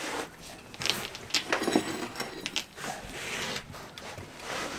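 Handling noise from a person shifting about and moving things on the floor: a handful of light knocks and clicks, most of them between one and three seconds in, over rustling.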